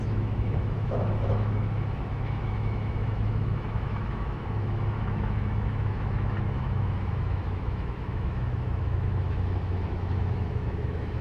Ta'Zuta quarry, Dingli, Is-Siġġiewi, Malta - quarry ambience
Ta'Zuta quarry, operates a ready mixed concrete batching plant and a hot asphalt batching plant, ambience from above
(SD702, DPA4060)